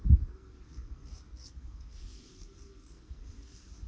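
Wind buffeting the microphone in an open field, with one strong gust about a third of a second in and faint high scratchy sounds later on.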